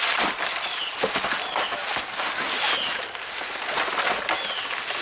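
Clear plastic bag crinkling and cardboard box scraping as a boxed appliance is lifted out. Irregular crackles throughout, with a few sharper knocks.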